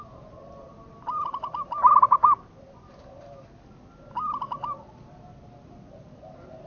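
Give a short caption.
Zebra dove (perkutut) singing.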